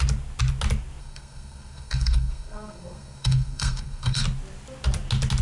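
Typing on a computer keyboard: irregular key clicks, each with a dull low thud, in quick runs broken by short pauses.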